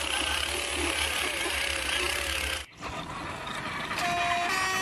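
A steady truck-engine hum with a hiss, cutting off abruptly about halfway through. About a second later a simple tune of clean, held notes starts up.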